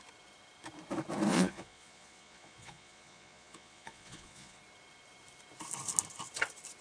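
Sporadic small clicks and rustles of hands and tools working a fly in a fly-tying vise, with a short muffled burst about one and a half seconds in and a cluster of clicks near the end.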